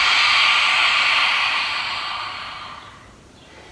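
A woman's long, audible open-mouthed exhale, a breathy sigh that fades out over about three seconds.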